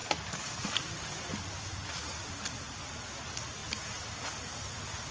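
Steady outdoor rumble and hiss, with a handful of faint short clicks in the first second and again around the middle.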